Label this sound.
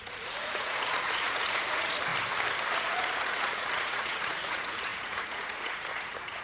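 audience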